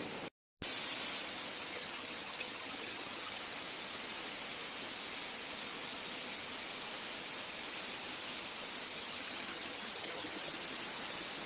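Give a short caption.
Steady rushing of a waterfall cascading down a rock face.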